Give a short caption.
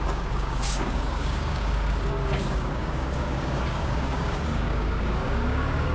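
Fortschritt ZT 300 tractor's six-cylinder diesel engine running steadily, heard from inside its cab while pushing snow.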